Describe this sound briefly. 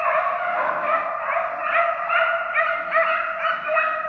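A pack of beagles baying on a deer's track: several dogs' voices overlapping in a continuous chorus of short, falling cries.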